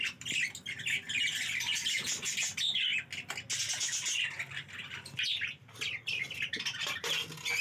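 Budgerigars chirping and squawking, a busy, continuous flock chatter of many short calls, with a few light clicks mixed in.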